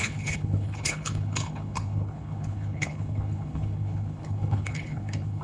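Stainless steel garlic press clicking as its hinged handles are squeezed on garlic cloves and the pressed garlic is scraped off, in short irregular clicks over a steady low hum.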